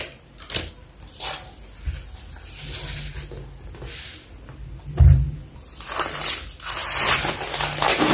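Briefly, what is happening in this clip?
Baking parchment crinkling and rustling as a baked pie is handled out of its tart tin onto a wooden board.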